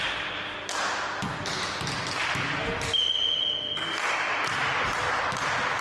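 Volleyballs being struck and bouncing on a hard gym floor: a string of sharp smacks and thuds, one after another, echoing in a large hall. A brief high steady tone sounds near the middle.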